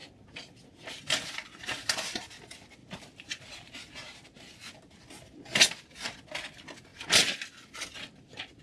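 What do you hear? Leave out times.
Freshly sharpened M390-steel chef knife slicing through paper: a series of irregular crisp swishes, a few of them ending in a sharp tick.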